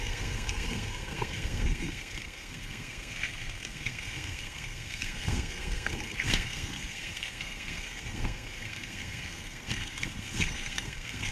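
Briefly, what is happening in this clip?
Dog sled moving along a snowy trail: a steady hiss of the runners sliding over snow.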